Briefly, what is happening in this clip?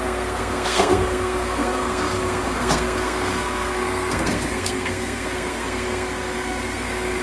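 Steady hum of the nebulizer and oxygen-cage equipment running as mist is fed into the cage, with one constant tone.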